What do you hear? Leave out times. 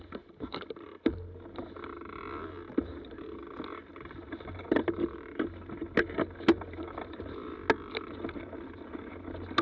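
Mountain bike rolling over a rough forest trail: a steady rumble and rattle from the tyres and frame, with sharp knocks over bumps.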